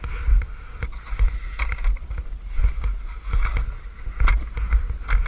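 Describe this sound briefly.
Wind buffeting a head-mounted camera's microphone in a low, uneven rumble, with scattered clicks and knocks from the skier's skis, poles and clothing as he shifts his footing on snow.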